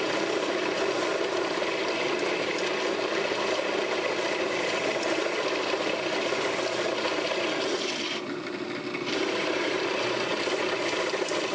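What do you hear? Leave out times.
Bench drill running a step drill bit into the hat of a cast-iron brake rotor, cutting a new lug hole: a steady, rough grinding of the bit on metal.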